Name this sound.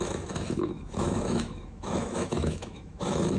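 wood chisel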